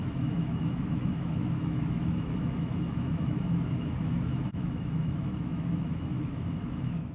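A steady low background hum and rumble of a running machine, which drops away suddenly about seven seconds in.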